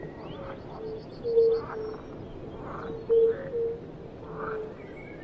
Sirutėnai, Lithuania, fire-bellied toads
Fire-bellied toads (Bombina Bombina) singing.